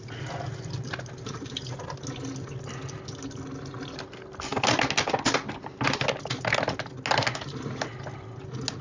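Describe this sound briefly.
Filtered water streaming from a Sawyer Mini filter into a stainless-steel kitchen sink as the plastic bottle above it is squeezed by hand, played at double speed.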